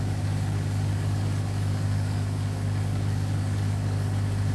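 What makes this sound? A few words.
sawmill engine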